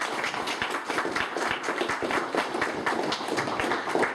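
A small group of people clapping their hands, a brief round of applause of many overlapping claps.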